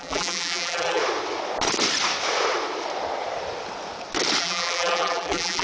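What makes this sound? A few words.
gunshot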